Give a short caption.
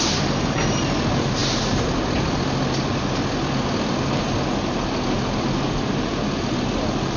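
Garbage truck pulling up and idling.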